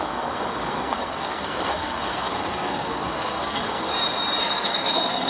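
LMS Stanier Black Five 4-6-0 steam locomotive 45305 and its coaches rolling slowly along the platform with a steady rumble that slowly grows louder. From about two seconds in, wheel flanges squeal in thin, high, steady tones as the train takes the curved track.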